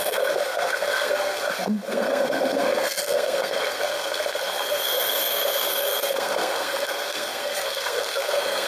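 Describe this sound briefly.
Scuba diver breathing through a regulator, heard underwater.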